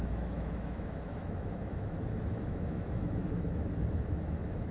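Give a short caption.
Cab interior of a 2013 Scania R440 tractor unit on the move: its 13-litre straight-six diesel runs with a low drone under road noise.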